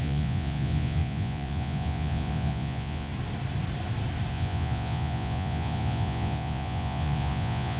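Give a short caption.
Automatic car wash tunnel machinery running, heard from inside the car.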